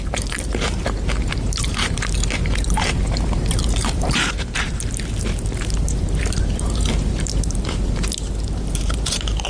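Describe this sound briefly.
A person chewing and biting crunchy food close to the microphone, a continuous run of sharp crunches.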